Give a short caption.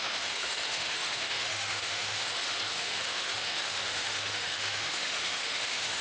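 Pharmaceutical leaflet buckle-plate folding machine running at speed, about 220 metres per minute: a steady mechanical whirr of rollers and paper with a constant low hum.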